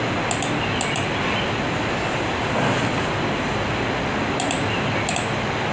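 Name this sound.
clicks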